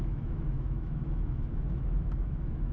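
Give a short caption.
Car cabin noise while driving steadily: a constant low rumble of engine and tyres on the road.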